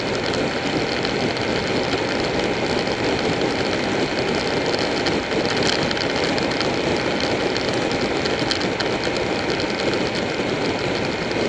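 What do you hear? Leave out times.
Buell 1125R's V-twin engine running steadily at cruising speed, mixed with the rush of wind and road noise.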